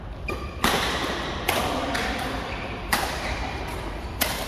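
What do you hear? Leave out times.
Badminton rackets hitting a shuttlecock in rallies: about five sharp smacks, irregularly spaced, echoing in the large hall.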